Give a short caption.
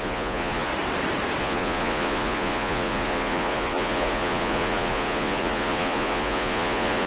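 Steady rush of a fast, high-running stream pouring through whitewater rapids.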